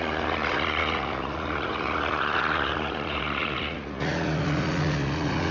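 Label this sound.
propeller aircraft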